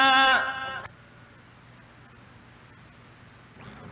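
A man's voice reciting the Quran, holding one long, steady drawn-out note that ends about a second in; after that only the faint, steady hiss of an old recording remains.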